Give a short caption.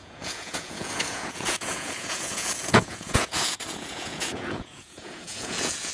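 Victor oxy-acetylene cutting torch hissing in uneven bursts as it cuts the steel container wall, with a few sharp pops and crackles.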